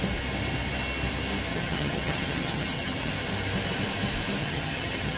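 Bell V-280 Valor tiltrotor in flight with its proprotors tilted up, a steady rush of rotor and turboshaft-engine noise over a constant low hum.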